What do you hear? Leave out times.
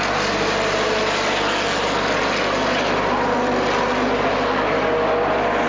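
Engines of a pack of open-wheel racing cars running at high revs, several pitches overlapping and rising and falling as the cars pass and accelerate.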